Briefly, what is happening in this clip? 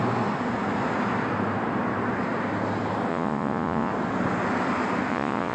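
A road vehicle passing by.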